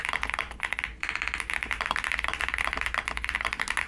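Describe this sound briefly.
Fast two-handed typing on a custom mechanical keyboard: an OwLabs SE Jelly Epoch with lubed Holy Boba tactile switches, a polycarbonate plate, full foam and MT3 PBT keycaps, giving a dense run of keystrokes.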